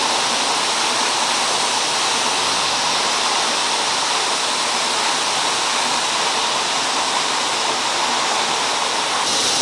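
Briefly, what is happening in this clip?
Steady outdoor hiss.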